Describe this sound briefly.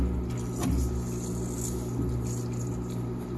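Parts-washer tank's small electric pump humming steadily while liquid trickles from its flexible nozzle over a stone being rinsed.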